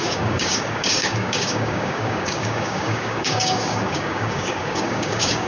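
Chopsticks clicking and scraping against plates and a small steel sauce bowl, with noodle slurping and chewing. A sharp clink about three and a half seconds in leaves a brief ringing.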